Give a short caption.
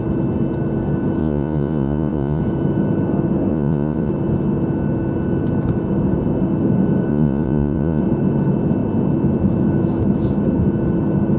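Boeing 737-900 cabin noise while taxiing: the CFM56-7B jet engines at taxi power, heard inside over the wing as a steady drone with several fixed hums and a thin whine.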